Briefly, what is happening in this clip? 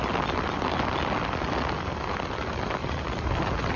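Steady road noise of a vehicle driving along a concrete road, tyres on the pavement mixed with a low rush of wind.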